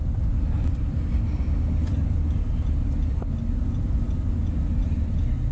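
Steady low rumble of road and engine noise inside a car's cabin while driving along at a steady speed.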